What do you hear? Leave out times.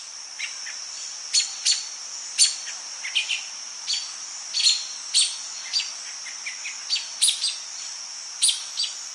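Summer evening insect chorus: a steady, unbroken high-pitched drone, with short, sharp chirps breaking in irregularly over it, often several in quick succession.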